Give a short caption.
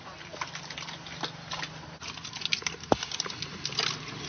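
A pig eating bran mash from a concrete trough.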